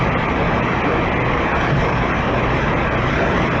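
Steady rushing noise with a low rumble underneath, like passing road traffic, holding at an even level.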